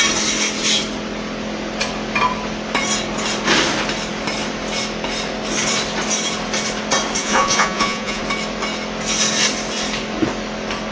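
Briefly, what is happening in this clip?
A spoon scraping and tapping against a frying pan, emptying powdered milk into a blender jug. It comes in irregular bursts of scrapes and knocks.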